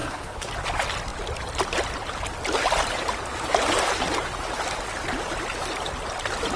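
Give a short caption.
Coloring strokes on Bristol paper.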